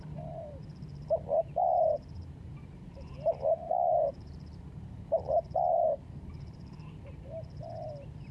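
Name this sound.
dove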